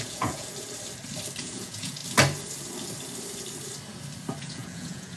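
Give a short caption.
Kitchen faucet running steadily into a sink while a wooden cutting board is rinsed under it, with a few knocks of the board against the sink.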